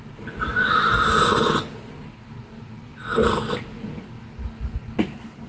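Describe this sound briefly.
A long, loud slurp from a mug.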